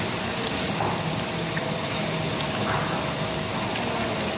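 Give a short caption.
Meat sizzling steadily on a tabletop grill pan, a continuous hiss, with a faint steady hum underneath and a few short clinks of metal utensils against the pan.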